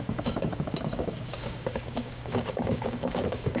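Small irregular clicks and light taps of hands and a polishing rag handling a brass ceiling-fan canopy, over a faint steady low hum.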